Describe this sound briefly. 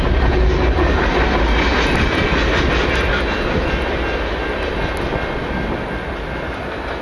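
The tail end of a long freight train passing: steel wheels clattering over the rail and the cars rumbling.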